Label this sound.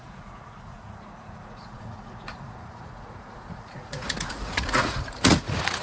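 shotgun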